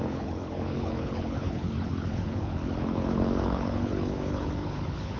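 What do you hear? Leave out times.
City road traffic: a steady low engine rumble.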